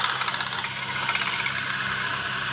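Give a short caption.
Electric hand mixer running steadily, its twin beaters whisking mayonnaise ingredients in a plate.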